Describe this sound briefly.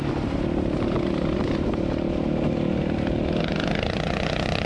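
Off-road motorcycle engine running steadily under way, its drone holding a fairly even pitch and level.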